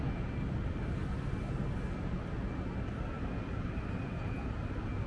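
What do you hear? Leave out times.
Ambient noise of a large airport terminal hall.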